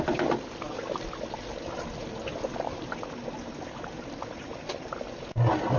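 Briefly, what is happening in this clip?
Thick tomato spaghetti sauce simmering in an aluminium pan.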